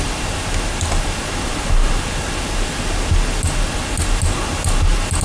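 Computer mouse clicks: a couple of single clicks early, then a quicker run of clicks, some in close pairs, in the second half.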